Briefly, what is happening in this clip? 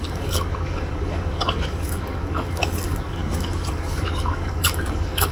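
Close-up eating sounds: wet chewing with frequent short mouth clicks and smacks as a person eats saucy rice and curried vegetables by hand, over a steady low hum.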